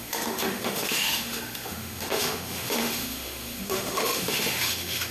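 Metal spatula scraping and stirring chicken pieces around a metal pot, with several scrapes against the pot, over the steady sizzle of the chicken frying in its oil as it finishes cooking.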